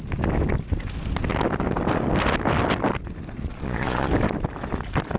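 Wind buffeting a helmet-mounted camera's microphone over the irregular clatter of a Commencal Meta AM V4 enduro mountain bike descending fast over loose rocks: tyres crunching on stones and the bike rattling and knocking over the bumps.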